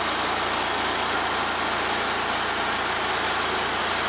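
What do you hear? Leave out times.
Timber King 1620 portable bandsaw mill running steadily under power, its engine driving the band blade through a log.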